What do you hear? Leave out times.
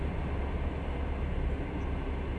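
Passenger train carriage running along the track, heard from inside: a steady low rumble of wheels on rails under an even running noise.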